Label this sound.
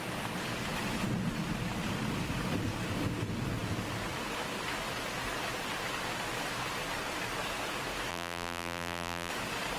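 thunder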